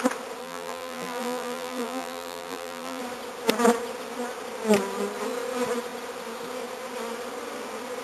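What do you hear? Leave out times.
Many honeybees buzzing in a steady hum around a freshly stocked hive.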